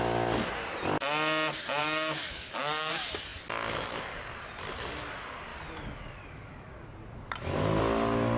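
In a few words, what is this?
hammer drill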